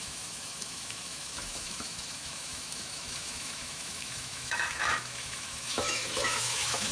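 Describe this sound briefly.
Raw chicken pieces sizzling as they go into hot oil with fried onions and ginger-garlic paste.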